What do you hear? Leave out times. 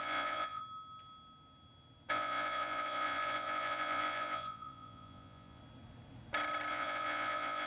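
Western Electric E1C external telephone ringer ringing in a cadence.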